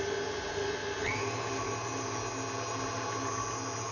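KitchenAid Artisan stand mixer running with its wire whisk, starting to whip cold cream in the steel bowl. Its motor pitch steps up about a second in as the speed is raised, then holds steady.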